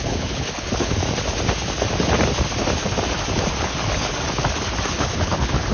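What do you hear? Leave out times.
Loud, steady rush of Niagara Falls' falling water and spray heard from a tour boat close beneath it, with wind buffeting the microphone.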